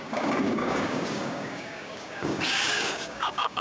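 Bowling ball hitting the pins: a sudden crash of pins clattering, fading over about two seconds. A short rush of noise follows near the end.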